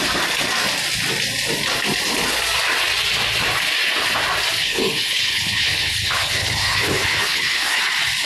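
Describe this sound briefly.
Water running and splashing steadily onto a concrete floor.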